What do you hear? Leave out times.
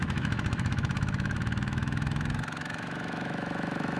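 Two-wheel walking tractor's single-cylinder diesel engine running steadily under load while it pulls a loaded trailer through mud.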